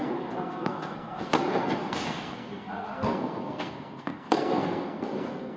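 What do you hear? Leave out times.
A tennis rally on an indoor court.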